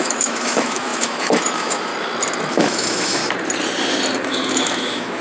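Footsteps on brick steps and indoors, a handful of separate thuds, with light metallic clicking and jingling throughout.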